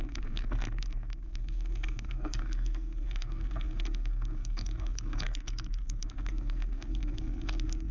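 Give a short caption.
Mountain bike riding fast over dirt singletrack, heard from a camera mounted on the bike: a loud, steady low rumble of wind on the microphone, with frequent rattles and knocks as the bike runs over roots and bumps.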